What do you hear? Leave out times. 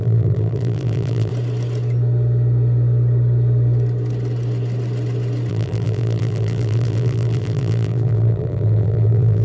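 Industrial sewing machine top-stitching a fabric tote-bag strap: a fast, even run of needle strokes over a steady motor hum, the stitching stopping briefly several times while the hum carries on.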